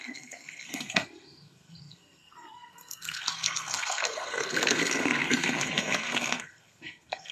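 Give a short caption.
Hot milky drink poured from a steel vessel into two ceramic mugs, one after the other.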